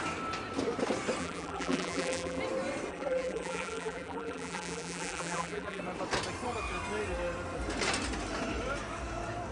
I asked myself during the race : how to explain with sound this is here an enormous four wheels race ? Not easy... I took the idea to record the wheels, jumping a small metallic gutter. That's probably the best way... So its wheels wheels wheels wheels ... and at the end, a small accident.
Mons, Belgium